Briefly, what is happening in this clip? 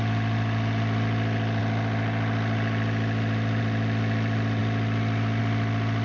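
Isuzu diesel generator engine running at a steady, unchanging speed, loud and even. Its glow plugs are dead, and it was brought to life with a flame at the intake.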